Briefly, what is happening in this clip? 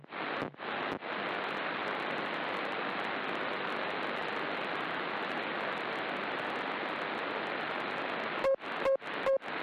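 Shortwave radio in upper-sideband mode tuned to 13.56 MHz, giving loud static that NFC polling from a Nexus phone and tablet chops into pulses.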